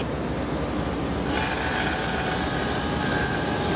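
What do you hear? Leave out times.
Slow-moving freight train of loaded ethanol tank cars rolling on the rails, a diesel locomotive engine running low under the rumble.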